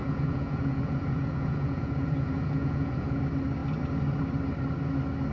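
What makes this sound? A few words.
vehicle engine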